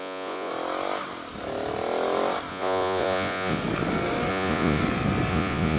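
Husqvarna 701 single-cylinder four-stroke motorcycle with an aftermarket Remus exhaust pulling away hard: the engine note climbs quickly, drops at an upshift about a second in, climbs again, drops at a second upshift near the middle, then carries on at a steadier pitch. The revs rise fast in each gear because a smaller front sprocket has shortened the gearing. Wind rush on the microphone builds as speed rises.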